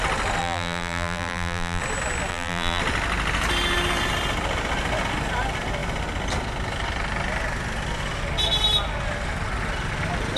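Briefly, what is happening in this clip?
Busy road traffic with a steady low rumble and background voices of a crowd, broken by several short vehicle-horn toots.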